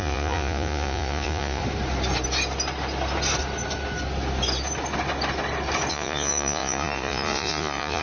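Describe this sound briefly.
Diesel engine of a Komatsu D31P crawler bulldozer running steadily at working load, with scattered metallic clanks.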